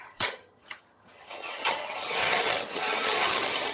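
A sharp metal clank about half a second in, then steel tubing sliding and scraping against the steel vise of a metal-cutting band saw as the rocker is pushed through to its next cut mark.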